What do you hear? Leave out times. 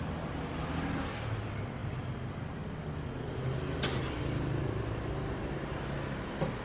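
Steady street traffic noise from passing vehicles.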